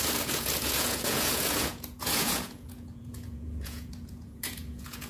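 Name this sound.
plastic bag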